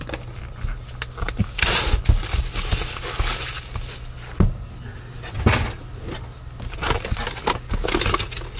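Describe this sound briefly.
Upper Deck hockey card box and its foil packs being torn open and handled: irregular crinkling and tearing in short bursts.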